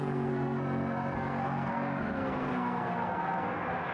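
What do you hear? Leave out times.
A stream of sports-car racing cars running past one after another, their engines loud and continuous.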